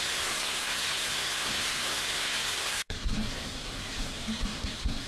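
Food frying in a pan: a steady sizzle. It cuts off suddenly about three seconds in and carries on quieter, with a few low bumps of the camera being handled.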